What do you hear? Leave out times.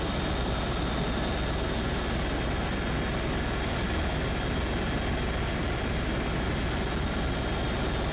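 Helicopter in flight heard from inside the cabin: engine and rotor running at a steady, loud drone with a strong low rumble and a faint, steady high whine.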